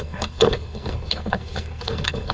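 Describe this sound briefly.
Hands handling a power inverter's cable and plug in a car's centre console: scattered rustles and light clicks.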